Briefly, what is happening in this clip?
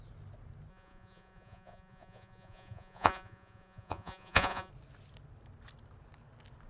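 A knife chopping and cutting through a guinea fowl carcass on a board: irregular sharp knocks.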